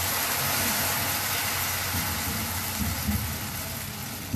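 Egg batter sizzling as it is poured into a hot frying pan, a steady hiss that slowly fades. A brief thud near the end.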